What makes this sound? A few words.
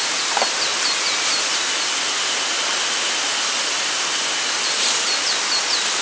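bird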